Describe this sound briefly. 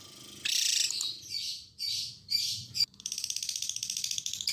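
A lovebird's ngekek.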